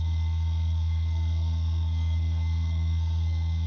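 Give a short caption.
Micro gas turbine running on its test rig.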